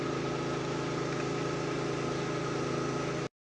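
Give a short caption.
Tractor engine running at a steady speed on the road.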